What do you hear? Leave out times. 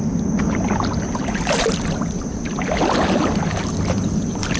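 Kayak being paddled: paddle strokes and splashing water, with sharp knocks of paddle or gear against the hull.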